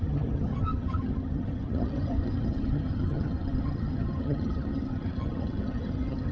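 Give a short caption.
Open parking-lot tram underway: its engine running at a steady low hum while the car rolls over asphalt.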